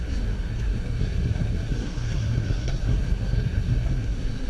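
Steady cabin noise of a Piper Aerostar twin rolling down the runway after landing: a continuous low rumble of the engines and the wheels on the pavement.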